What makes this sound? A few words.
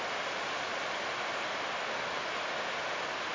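freight train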